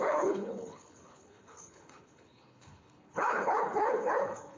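Golden retriever barking aggressively to chase monkeys away: a couple of barks at the start, then a quick run of several barks about three seconds in.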